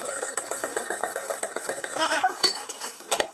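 Wire whisk beating egg, milk and oil in a mixing bowl: rapid, continuous clinking strokes of the wires against the bowl, stopping shortly before the end.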